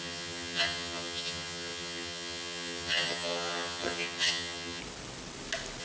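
A few light clicks and taps, spread a second or two apart, from a metal tablespoon and a small plastic squeeze bottle as gel food colouring is squeezed into the spoon held over a glass bowl.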